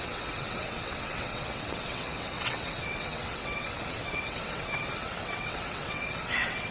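Steady high drone of forest insects. From about three seconds in, a call pulses in an even rhythm, roughly every 0.6 seconds, each pulse with a short high note. A few faint knocks sound over it.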